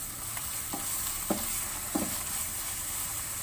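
A utensil stirring and scraping thick bottle gourd halwa in a pan over low heat, with a faint steady sizzle of ghee. Three light knocks of the utensil against the pan fall between about a half and two seconds in.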